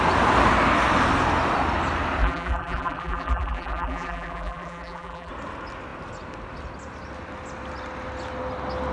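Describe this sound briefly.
Cars passing by on a road, about four of them, each swelling up and fading away with a low engine and tyre rumble.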